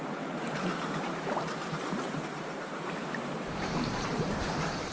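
Sea water lapping and sloshing against rock and the kayak inside a sea cave. About three and a half seconds in, a deeper rumble joins it.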